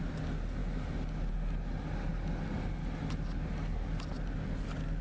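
Vehicle driving slowly on a rough dirt road, heard from inside the cabin with the window down: a steady low engine and tyre rumble with a few scattered knocks and rattles.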